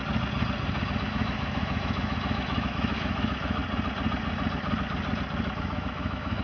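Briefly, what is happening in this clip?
2008 Yamaha Road Star's air-cooled V-twin idling steadily.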